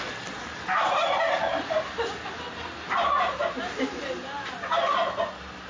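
Domestic turkey gobbling three times, about two seconds apart, each gobble lasting under a second.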